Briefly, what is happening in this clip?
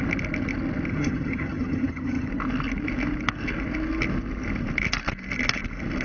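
Electric scooter riding along an asphalt street: a steady low rumble of the wheels on the road, with a motor hum that drifts up and down in pitch and frequent small knocks and rattles over bumps.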